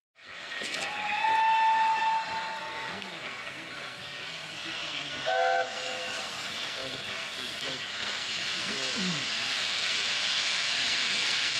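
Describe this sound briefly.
Steam locomotive whistle giving a held note.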